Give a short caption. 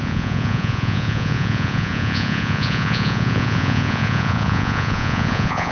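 A steady low rumble.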